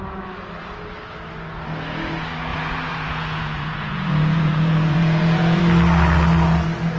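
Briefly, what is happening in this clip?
Cars driving past on the Nordschleife one after another, engine notes swelling as each comes close, rising and falling in pitch, with tyre noise. The sound changes abruptly a few times where the footage is cut.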